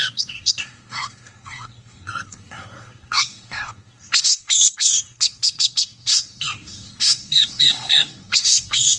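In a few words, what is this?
shrike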